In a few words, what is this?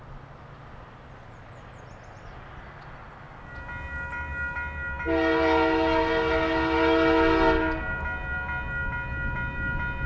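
train horn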